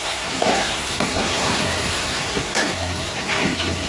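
Onions, garlic and ginger frying in ghee in a metal kadhai, sizzling steadily as a steel ladle stirs them, with a couple of sharp clinks of the ladle against the pan.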